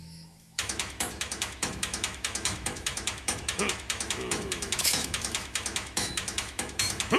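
A rapid, ratchet-like run of evenly spaced clicks that starts suddenly about a second in, with a few short sliding tones over it.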